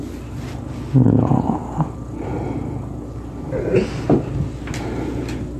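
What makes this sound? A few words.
cat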